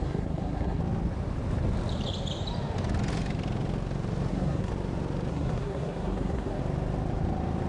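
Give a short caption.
A go-kart's engine running hard on track, its note rising and falling with the throttle through the corners. Several short high squeals come in along the way, typical of kart tyres sliding on smooth concrete.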